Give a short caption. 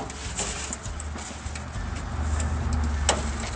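Hands working a steel fuel line and its quick-connect fitting at an inline fuel filter: scattered small clicks, taps and scrapes of metal and plastic parts.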